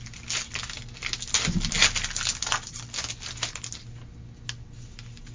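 Foil wrapper of a Pokémon Guardians Rising booster pack being torn open and crinkled by hand, in irregular crackles that are loudest about one and a half seconds in.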